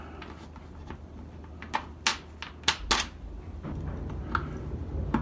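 A handful of sharp little clicks and taps, several of them close together in the middle, from small wing screws being handled and started by hand in a foam-and-plastic model airplane wing.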